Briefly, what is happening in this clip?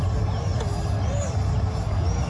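Distant whine of an E-flite F-16's 70 mm electric ducted fan, wavering up and down in pitch as the throttle is constantly adjusted to hold a slow high-alpha attitude. Under it is a steady low rumble of wind on the microphone.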